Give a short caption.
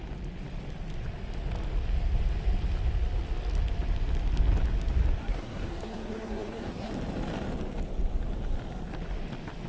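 Wheels of an Onan four-wheel-drive hub-motor electric skateboard rolling over rough asphalt, heard from a camera on the board: a steady, deep rumble with a crackling hiss over it.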